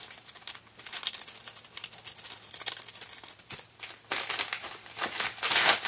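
Plastic courier mailer bag crinkling and rustling as it is cut open with scissors and unwrapped, in faint irregular rustles that grow louder about three and a half to five and a half seconds in.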